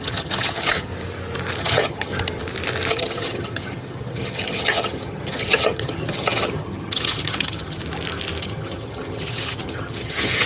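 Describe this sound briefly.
Slime being poked, squeezed and pressed by hand.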